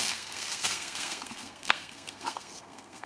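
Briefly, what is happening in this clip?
Plastic stuffing crinkling and rustling as it is pulled out of a handbag.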